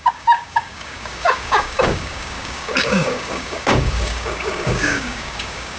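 A woman laughing quietly in short breathy bursts, with one sharp click about four seconds in.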